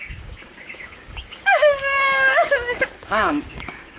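A long, high wailing cry about halfway through, holding one pitch for about a second before bending up at the end.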